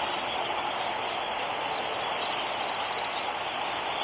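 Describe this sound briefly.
A big flock of shorebirds and gulls calling at a distance, a dense, steady chatter of many voices with no single call standing out.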